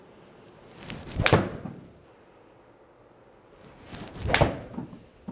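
Golf iron swung in an indoor simulator bay: two swishing swells, each ending in a thud, about three seconds apart. The second is the shot, the club striking the ball off the hitting mat into the screen.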